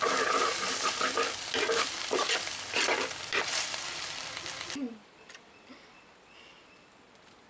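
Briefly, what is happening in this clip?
Chopped bottle gourd leaves sizzling as they fry in a clay pot, stirred with a spoon in quick scraping strokes.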